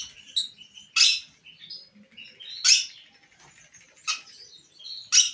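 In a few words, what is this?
lovebird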